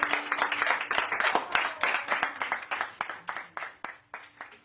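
Audience applauding, dense at first, then thinning out and fading to a few scattered claps near the end.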